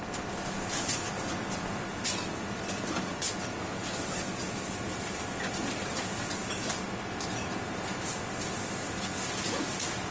köln, brüsseler str. - small supermarket
evening, small supermarket, entrance area
Cologne, Germany, 1 December 2010